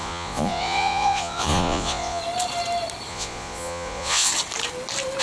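The steel driver's door of a 1978 Camaro Z28 swung shut with one solid slam a little under one and a half seconds in. Two shorter, softer sounds follow later.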